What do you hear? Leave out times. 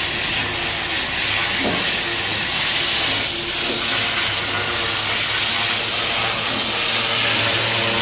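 High-pressure water jet blasting barnacles off a steel ship hull: a loud, steady hiss of the spray with the drone of a running machine underneath.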